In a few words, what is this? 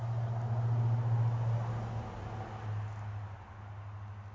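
cat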